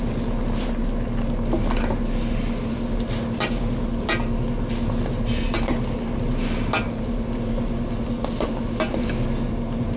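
Metal ladle stirring vegetables in a stainless-steel cooking pot, clinking sharply against the pot about eight times, over a steady low hum.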